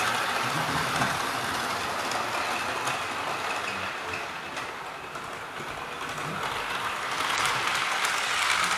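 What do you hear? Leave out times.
Model diesel locomotive and coach running on model railway track.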